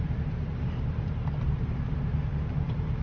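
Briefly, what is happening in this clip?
Steady low hum of a car idling at a standstill, heard from inside the cabin with the driver's window down.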